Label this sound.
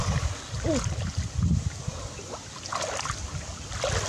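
water splashing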